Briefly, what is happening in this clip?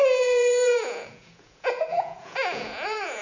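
Baby crying: a run of loud, long wails with short breaths between them, one wavering up and down in pitch.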